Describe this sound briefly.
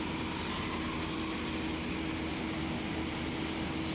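A scooter or motorcycle engine running steadily as a low, even hum.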